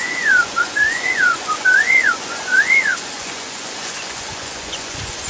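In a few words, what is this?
bird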